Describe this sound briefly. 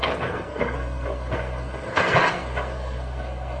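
Diesel engines of heavy land-clearing equipment, an excavator among them, running steadily at a distance.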